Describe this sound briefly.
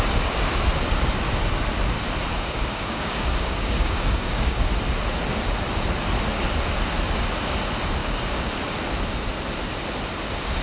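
Ocean surf breaking and washing ashore in a continuous rush of waves, with wind buffeting the microphone.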